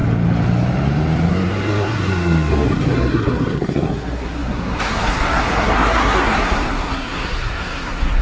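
A tuned car's engine running and rising slightly in pitch as it pulls away. About five seconds in, a louder rushing engine and exhaust sound starts abruptly and lasts about two seconds, then settles to a low rumble.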